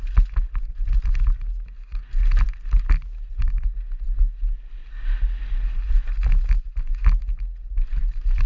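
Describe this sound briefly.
Downhill mountain bike ridden fast down a rocky trail: heavy wind buffeting on the on-bike camera's microphone with many sharp knocks and rattles from the bike hitting rocks, and stretches of higher hiss from the tyres on loose dirt.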